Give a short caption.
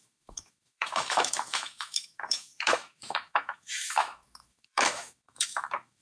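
Kraft-paper cat tunnel crinkling and rustling in irregular bursts as a kitten scrambles inside it, with light clatters of small plastic toy traffic cones and barriers being knocked over.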